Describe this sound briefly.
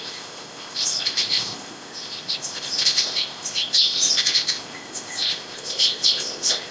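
Eurasian tree sparrows chirping.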